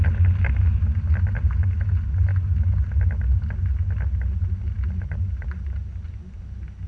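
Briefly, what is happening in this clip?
Steady low wind rumble and road noise from a moving car, picked up by a camera mounted on the outside of the car.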